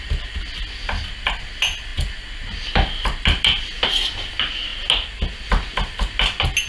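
Kitchen knife chopping capers on a wooden chopping board: irregular knocks of the blade hitting the wood, over a faint steady hiss.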